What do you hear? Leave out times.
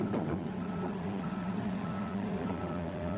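Hitachi ZX200 excavator's diesel engine and hydraulics running steadily under load, the hum shifting slightly in pitch as the bucket pushes at and digs out a tree. The machine's warning alarm beeps continuously over it, and a few sharp cracks break through now and then.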